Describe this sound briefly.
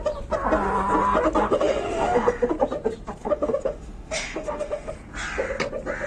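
Kashmiri desi chickens calling.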